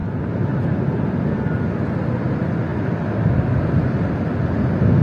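Wind buffeting the microphone, a steady rumble that grows a little louder toward the end.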